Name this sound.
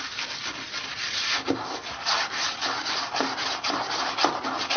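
toilet brush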